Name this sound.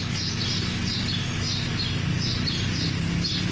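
birds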